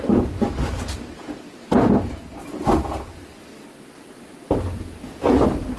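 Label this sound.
knocking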